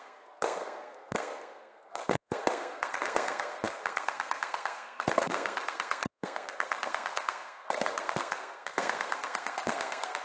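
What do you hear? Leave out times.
Blank gunfire in a reenacted battle.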